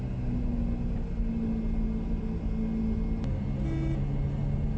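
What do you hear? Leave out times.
Inside a moving Ford car: steady engine and road rumble while driving.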